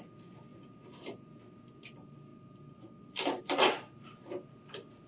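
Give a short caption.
Blue packing tape and plastic shipping restraints being pulled off the inside of a printer paper tray: irregular light clicks and rustles.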